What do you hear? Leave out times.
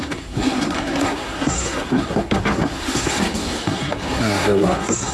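Handling noise: scattered light clicks and rubbing as the camera and a plastic circuit breaker are moved about.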